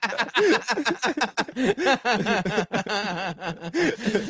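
Men laughing loudly.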